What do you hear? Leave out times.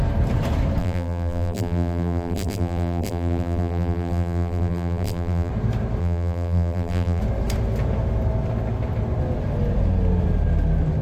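Scania CN230UB single-deck bus heard from inside the saloon while it drives.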